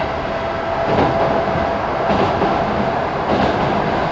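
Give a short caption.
Kintetsu 1000 series electric train running, heard from inside the car. The wheels clack over rail joints now and then, often in quick pairs, over a faint whine that rises slowly in pitch.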